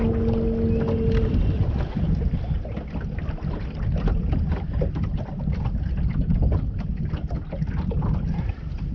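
Open-water ambience on a boat: wind buffeting the microphone and water lapping against the hull in small irregular slaps, with a steady hum that stops about one and a half seconds in.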